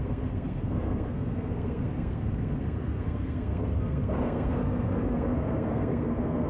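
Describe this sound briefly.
Class 471 electric multiple unit on the move.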